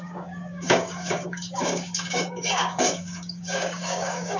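Wooden spatula stirring a thick mix of ground urad dal and cold water in an aluminium pot: wet, sloshing strokes at an uneven pace, worked steadily so the flour does not form lumps.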